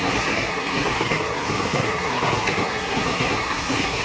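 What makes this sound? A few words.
passenger train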